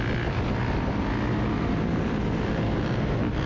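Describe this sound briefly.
Dirt bike engine running while being ridden, its pitch shifting with the throttle, under heavy wind noise on the microphone.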